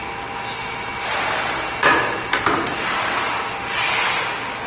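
Small metal tools knocking against a metal tin tray during chip desoldering: one sharp click about two seconds in, then two lighter clicks just after, over a faint steady hum.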